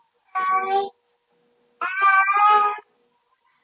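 Two short, high-pitched vocal calls, one about half a second long and then a second one about a second long, heard over a video-call audio link.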